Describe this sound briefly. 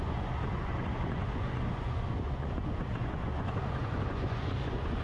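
Motorcycle riding at a steady speed: an even engine rumble with wind and tyre noise.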